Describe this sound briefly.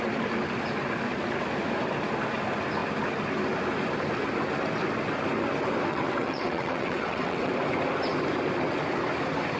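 Steady rushing noise like running water, with many short high chirps scattered through it.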